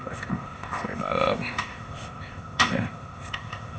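Light clicks and taps of things handled on a countertop, with one sharper click about three seconds in, over a faint steady hum.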